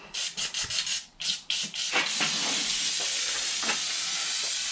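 Aerosol can of penetrating oil spraying: several short spritzes, then one long steady hiss from about two seconds in. The oil is being sprayed onto a rust-seized steering shaft to free it.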